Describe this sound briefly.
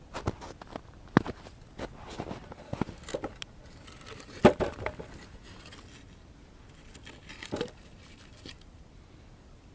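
Split firewood pieces being handled and stacked on a small portable grill: scattered faint wooden knocks and clatters.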